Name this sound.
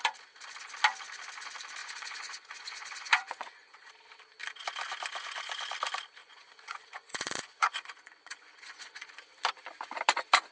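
ratchet wrench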